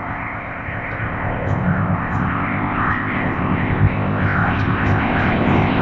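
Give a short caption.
Jet engines of a heavy airliner passing close.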